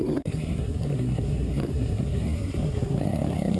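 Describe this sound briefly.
Suzuki SV's V-twin motorcycle engine heard on board, pulling out and accelerating through the gears on warm-up laps. The engine note climbs with each gear and drops back at every change, several times over.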